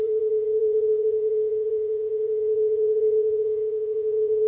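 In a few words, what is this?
singing bowl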